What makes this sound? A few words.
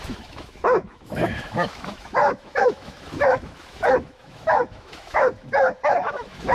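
dog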